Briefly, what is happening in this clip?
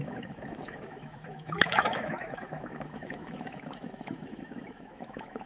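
Scuba regulator breathing heard underwater.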